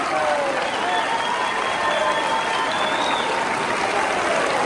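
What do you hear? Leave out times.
Audience applauding steadily, with scattered voices calling out over the clapping.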